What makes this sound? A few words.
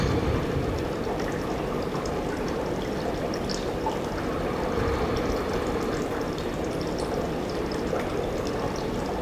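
breathing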